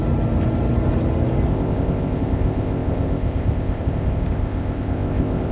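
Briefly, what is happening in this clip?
Subaru Impreza 2.5RS's flat-four engine running under way, with road and tyre rumble underneath.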